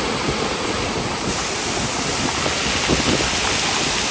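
Surf breaking and washing up a steep beach of rounded pebbles, a steady rushing wash of water over stones, with wind rumbling on the microphone.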